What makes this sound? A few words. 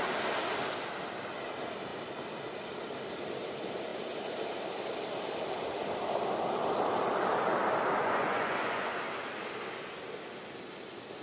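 floodwater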